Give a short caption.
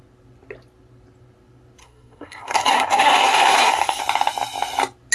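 Slurping the last of a café latte through a metal straw from the bottom of a glass.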